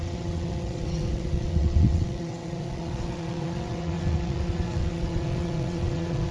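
Distant single-engine propeller plane droning overhead: a steady hum with a few fixed tones over a low rumble, with a short louder rumble about one and a half seconds in.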